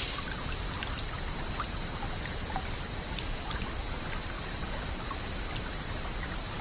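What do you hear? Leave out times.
Rainforest creek ambience: a steady high-pitched insect drone over trickling water.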